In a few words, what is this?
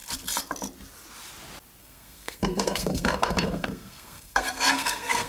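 knife cutting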